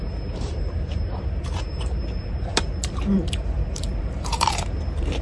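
Close-up mouth sounds of chewing, with a run of small crisp clicks, then a loud crunchy bite into a whole raw red radish about four seconds in.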